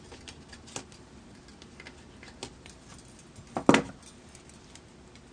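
Copper wire pieces clinking and rattling against each other and the pliers as they are handled and bent, with a louder jangle about three and a half seconds in.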